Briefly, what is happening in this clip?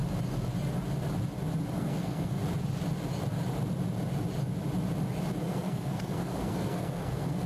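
A moving passenger train heard from inside the carriage: a steady low rumble of wheels on rails and the rolling car.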